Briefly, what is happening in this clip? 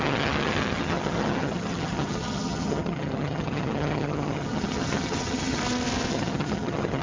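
DJI Phantom 2 quadcopter's motors and propellers buzzing steadily in flight, their pitch shifting now and then as it manoeuvres, with wind noise on the microphone.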